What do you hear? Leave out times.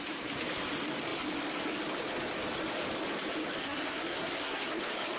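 Miniature railway train running along the track, heard from on board a passenger carriage: a steady rumble of wheels on the rails.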